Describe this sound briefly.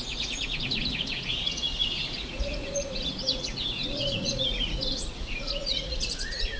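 Outdoor birdsong chorus: many small birds chirping and trilling at once.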